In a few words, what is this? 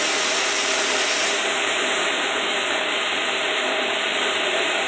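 belt grinder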